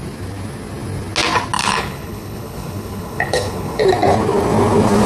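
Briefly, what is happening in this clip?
Kitchen utensils clinking and knocking against a stainless steel cooking pot.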